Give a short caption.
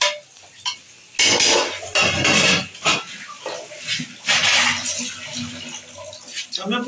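Metal spoon stirring and scraping inside a steel cooking pot, with irregular clinks of utensils against the pots.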